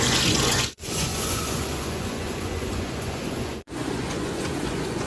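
Water running in a bathtub: the tub spout pours loudly for about a second, then after a cut comes a steadier, softer rush of running water.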